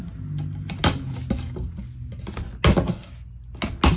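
Plastic zip ties being cut through with the Damned Designs Fenrir's D2 wharncliffe blade: sharp snaps as the ties part, three loud ones about a second in, near three seconds and at four seconds, with smaller clicks between.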